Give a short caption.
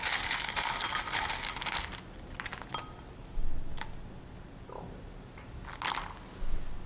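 Kitchen knife chopping freeze-dried strawberries on a wooden cutting board.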